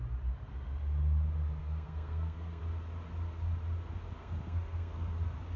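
Diesel multiple unit's underfloor diesel engine running with a low drone. About a second in it steps up in pitch and loudness as the train moves off.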